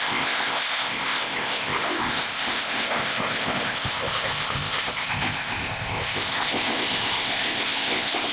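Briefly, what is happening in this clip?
High-pressure water jet from a pressure-washer lance hissing steadily as it blasts mud off a truck tire and steel wheel. The hiss changes in tone a few times as the spray moves over the tire, rim and wet ground.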